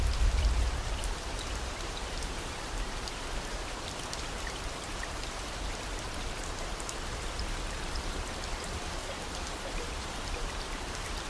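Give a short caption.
Steady, even rain falling.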